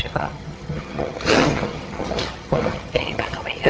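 A woman whispering under her breath, with soft footsteps in oversized shoes on carpeted stairs and one sharp thud near the end.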